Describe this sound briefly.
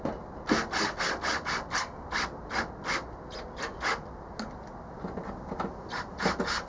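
DeWalt cordless drill with a long driver extension tightening the motor-mount bolts on a blower housing.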